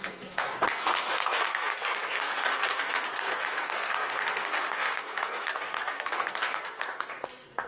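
Audience applauding, starting just under half a second in and dying away shortly before the end.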